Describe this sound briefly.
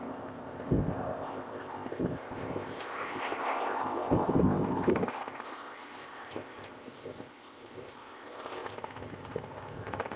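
Westland Wessex helicopter in flight, its rotor beat and turbine sound growing louder and softer in turns as it manoeuvres.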